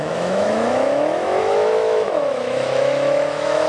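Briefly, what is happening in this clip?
Several sports cars accelerating hard one after another on a wet road, each engine climbing in pitch and dropping back at every upshift, over the hiss of tyres through water.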